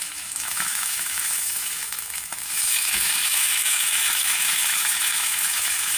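Masala-coated fish shallow-frying in hot oil, a steady sizzle with small crackles, as the pieces are turned with a wooden spatula. The sizzle grows louder about two and a half seconds in, as a piece is flipped onto its uncooked side.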